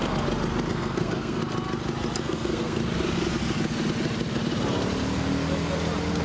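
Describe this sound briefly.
Several Vespa motor scooter engines running as the riders ride past and pull up, a loud, steady buzzing drone. Voices are mixed in.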